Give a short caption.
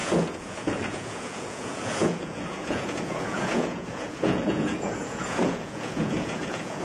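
Water-powered sawmill machinery running.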